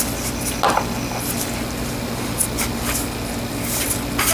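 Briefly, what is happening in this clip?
Small brass binocular eyepiece tubes and rings handled and fitted together in gloved hands: scattered light metallic clicks, taps and short scrapes.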